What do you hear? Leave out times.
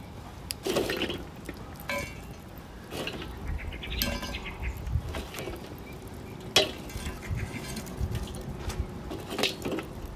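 Hot coals being set by gloved hand onto the cast-iron lid of a hanging Dutch oven: irregular clinks, knocks and scrapes.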